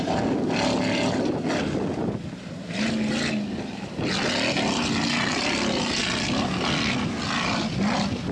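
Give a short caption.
V-24 class offshore racing powerboat engine running at speed some way off, its note rising and falling. Gusts of wind buffet the microphone.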